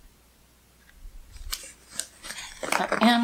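Scissors snipping sticker paper: a short run of quick, sharp cuts in the middle, then a woman's voice starts to speak near the end.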